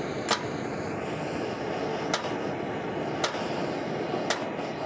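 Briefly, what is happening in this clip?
Torch flame running steadily as it heats the pulley on a mower engine's crankshaft to free it.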